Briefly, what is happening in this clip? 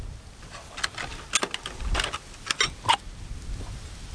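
Clicks, knocks and light plastic-and-metal rattles of a hammer drill being handled and set up.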